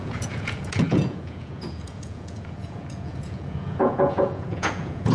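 Chopsticks clicking and clinking against a porcelain rice bowl and dishes on a tray while someone eats, with a quick run of light clinks about three and a half seconds in and a sharper knock near the end.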